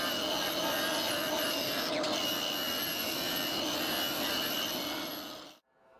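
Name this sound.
angle grinder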